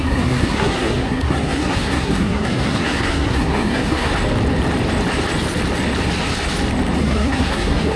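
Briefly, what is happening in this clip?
Regional diesel railcar running at speed, heard from on board: a steady rumble of the moving train with the regular clickety-clack of wheels over rail joints.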